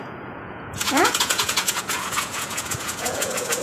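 Rapid, even mechanical ticking, with a short rising voice-like sound about a second in.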